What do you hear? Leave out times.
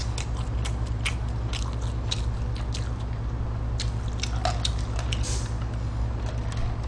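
Close-miked chewing of a McDonald's bulgogi burger: wet mouth smacks and short clicks at an irregular pace, over a steady low hum.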